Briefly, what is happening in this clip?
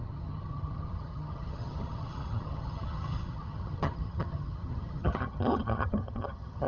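Longboard rolling on pavement on 85 mm Orangatang Caguama wheels: a steady low rumble.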